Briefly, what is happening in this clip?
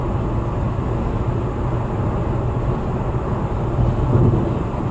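Steady road and tyre noise heard inside a car cabin at highway speed, around 75–80 mph.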